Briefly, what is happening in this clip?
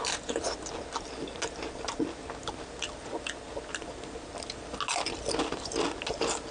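Close-miked chewing of slightly soggy chili cheese nacho chips: small wet mouth clicks and crunches.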